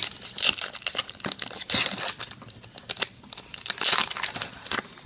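Foil wrapper of a Topps Star Wars Galactic Files trading card pack being torn open and crinkled by hand, in a run of short crinkling bursts, loudest near the start, about two seconds in and about four seconds in.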